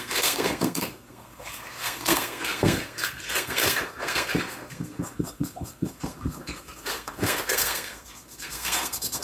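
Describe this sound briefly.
Twin-tip marker scratching across paper in short, irregular colouring strokes.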